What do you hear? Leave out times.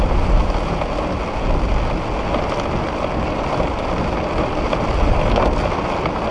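Heavy rain falling steadily in a thunderstorm downpour, a constant unbroken hiss.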